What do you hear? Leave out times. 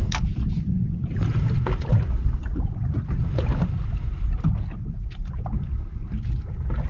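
Water lapping and slapping against the hull of a small boat at sea, with a steady low rumble and scattered small splashes and knocks.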